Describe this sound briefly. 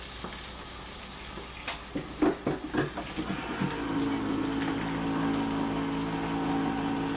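Cut okra and sliced sausage sizzling in pans on a gas stove.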